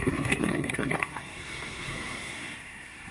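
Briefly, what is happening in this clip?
Scuba diver breathing through a regulator, heard underwater: a hiss on each inhale.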